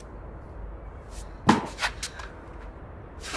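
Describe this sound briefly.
Sheets of paper rustling and being handled.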